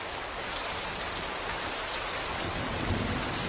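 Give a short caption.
Steady rain falling, a dense even hiss.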